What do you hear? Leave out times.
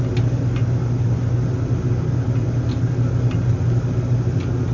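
Steady low mechanical hum of room ventilation, with a few faint light clicks from hands handling a GT2 timing belt and the printed extruder carriage.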